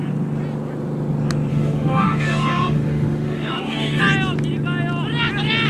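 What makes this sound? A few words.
engine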